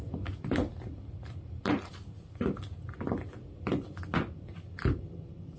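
High-heeled cork platform sandals stepping on a wooden floor: a sharp heel click with each step, about seven in all, unevenly spaced at a slow walking pace.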